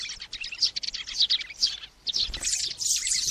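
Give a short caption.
House sparrows chirping, a fast, dense run of short chirps with barely a gap.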